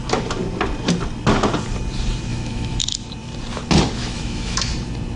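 Scattered clicks and knocks of a clamp meter being handled and set against the metal cabinet panel of a geothermal heat pump, with a short rustle about two and a half seconds in and the loudest sharp knock about three and a half seconds in. Under it runs the steady low hum of the heat pump running in heating mode.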